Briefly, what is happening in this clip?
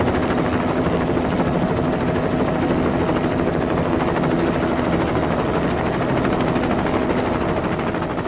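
Helicopter rotor noise: a loud, rapid, continuous chopping with a steady hum beneath it, from a helicopter hovering close overhead during a cable hoist.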